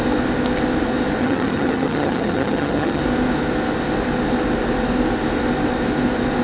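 Steady room tone: a low, even hiss with a faint constant hum, with no distinct sound events.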